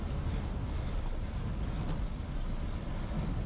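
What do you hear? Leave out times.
Steady low rumble of wind on the microphone and street noise while riding a bicycle.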